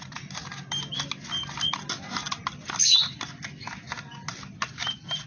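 A plastic feeding syringe clicking and tapping against a clear plastic cup as thick baby-cereal chick feed is stirred. Lovebird chicks chirp briefly now and then, with one louder squawk about two and a half seconds in.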